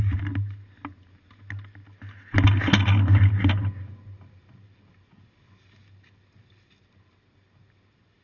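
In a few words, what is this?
bicycle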